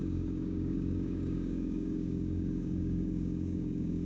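Yamaha sportbike's inline-four engine running steadily, heard from the bike's own camera mount.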